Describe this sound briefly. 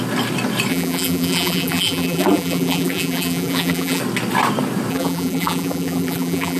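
German Shorthaired Pointer eating dry dog food from a metal bowl: scattered crunches and clinks of kibble and muzzle against the bowl.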